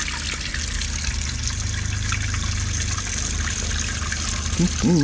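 Kitchen faucet running a steady stream into a mixing bowl in a stainless steel sink, filling it with water to rinse out batter. Near the end a person's voice briefly sounds over the water.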